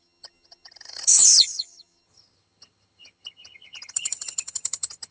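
Blue-black grassquit (tiziu) singing. A few sharp high ticks lead into a loud buzzy note that falls in pitch, about one and a half seconds in. After a pause comes a rapid run of high ticks, about ten a second, building toward the next buzzy note.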